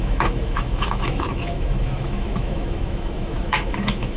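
Precision screwdriver turning out the small screws of a smartphone's plastic midframe: faint scattered clicks and scrapes of the bit on the screws, the sharpest a little under three and a half seconds in, over a low steady hum.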